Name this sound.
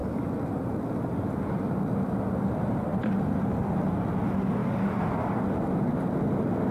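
helicopter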